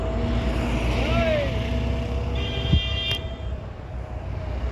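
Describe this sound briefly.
Road traffic: a steady motor-vehicle engine rumble.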